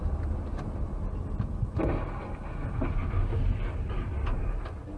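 A car's steady low road and engine rumble, broken about two seconds in by one sharp, loud bang of a collision impact, with a few smaller knocks and rattles around it.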